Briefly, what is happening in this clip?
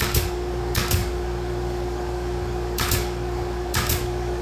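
Pneumatic headless pin nailer firing into wood trim.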